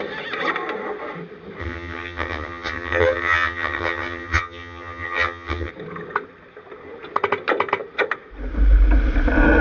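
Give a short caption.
Sailboat under sail: water rushing along the hull with scattered knocks and clicks from the boat.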